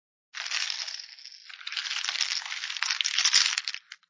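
Poker chips clattering as a cascade of them falls and piles up: a dense rattle of clicks starting about half a second in, breaking into a few last scattered clicks near the end.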